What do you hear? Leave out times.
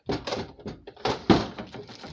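A few sharp knocks and clatters of things being handled on a kitchen counter.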